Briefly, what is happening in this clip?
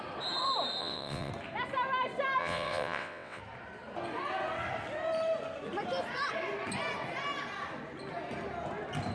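Basketball game sounds in a gym: spectators shouting and calling out, the ball being dribbled, and sneakers squeaking on the hardwood floor.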